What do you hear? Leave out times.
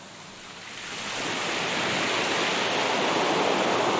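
Ocean surf.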